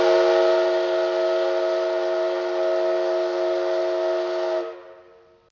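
Steam whistle sounding a steady chord of several tones for about five seconds, then fading away.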